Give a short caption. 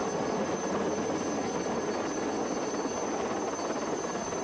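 Light turbine helicopter flying with a load slung on a long line: steady rotor and engine noise with a high, constant turbine whine.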